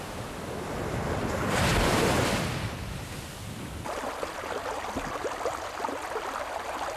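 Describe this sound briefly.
Muddy river water washing and lapping against a mud embankment.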